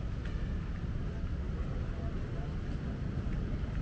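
Steady rumble of city street traffic mixed with wind buffeting the camera microphone, heaviest in the low end.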